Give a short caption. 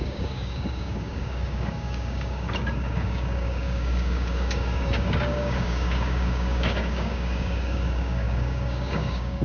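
John Deere 135C excavator's diesel engine running steadily under load with a whine.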